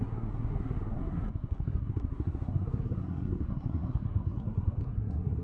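Royal Enfield motorcycle engine running under way, a steady low pulsing rumble. The sound changes abruptly about one and a half seconds in.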